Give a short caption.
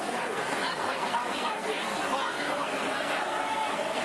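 A steady din of many voices shouting and cheering from a crowd, with the rushing whoosh of Concept2 rowing-machine flywheels under it.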